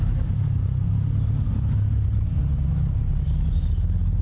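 Steady low rumble of a moving motor vehicle: engine and road noise.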